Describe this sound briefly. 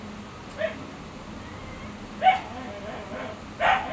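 A dog barking.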